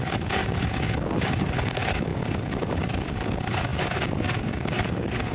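Wind buffeting the microphone over the steady rumble of mountainboard wheels rolling fast down asphalt, the wind coming in gusts.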